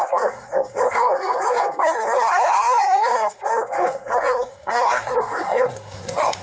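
Several hunting dogs baying and yelping at a bayed wild boar, their high calls overlapping without a break and turning into shorter, choppier barks in the last couple of seconds.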